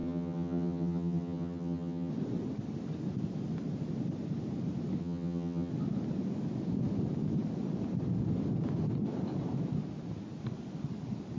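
Wind buffeting the phone's microphone as an uneven low rumble, gustier for a couple of seconds past the middle, with a few faint knocks.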